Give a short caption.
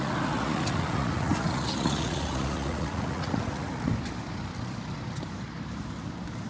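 A car driving past on the street.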